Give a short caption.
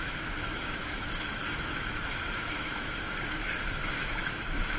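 Fast, high river water rushing and splashing around a whitewater kayak, with the paddle strokes churning the water, picked up by a GoPro on the boat.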